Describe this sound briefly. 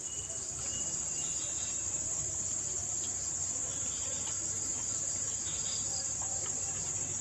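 Steady insect chorus, a continuous high-pitched shrill trill typical of crickets in an open field.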